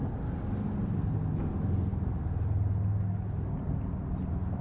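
A boat engine running with a low, steady hum that shifts slightly in pitch partway through.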